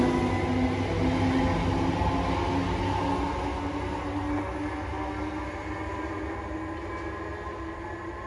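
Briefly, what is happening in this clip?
Electric multiple-unit passenger train running past on overhead-wire electrified track, with a low rumble of wheels on rail and a motor whine that climbs steadily in pitch as it gathers speed.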